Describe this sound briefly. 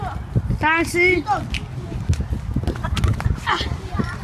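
Children's voices shouting and calling out to each other during a soccer game, in short bursts throughout.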